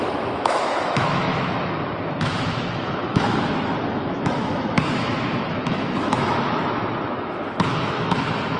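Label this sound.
basketball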